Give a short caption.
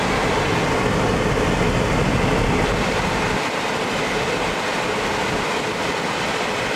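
Helicopter engine and rotor noise heard from inside the cabin in flight, loud and steady.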